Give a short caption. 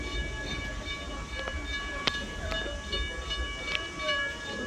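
Steam-hauled passenger train rolling out at low speed: a steady low rumble of wheels on track with occasional clicks.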